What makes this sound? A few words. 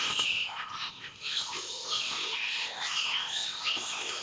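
birds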